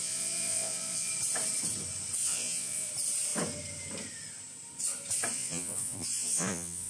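Kitchen towel roll packing machine running: a steady high hiss, with short bursts of compressed-air hissing from its pneumatic actuators and sharp clacks of the moving mechanism, repeating every half second or so in the second half.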